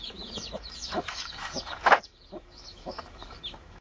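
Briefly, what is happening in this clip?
Chickens calling.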